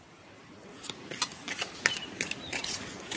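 A tarot deck being handled: a string of light card clicks and snaps, starting about half a second in, with the sharpest snap near the end.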